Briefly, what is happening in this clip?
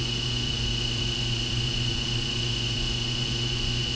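Dropmaster DM12 vacuum pump running steadily with a constant low hum and a high whine.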